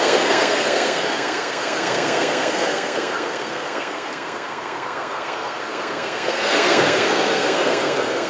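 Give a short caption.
Ocean surf washing onto the shore.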